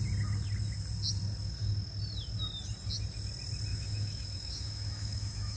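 Outdoor field ambience at dusk: insects trilling steadily on one high tone, with short bird chirps now and then over a constant low rumble.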